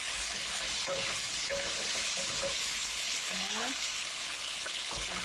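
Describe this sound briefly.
Chicken pieces, carrots and potatoes sizzling as they fry in a pan, stirred with a wooden spatula that knocks and scrapes against the pan at irregular moments.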